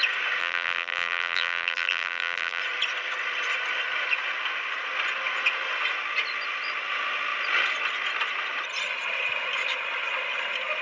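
Bulldozer working, a steady mechanical whine with many scattered clicks and clanks.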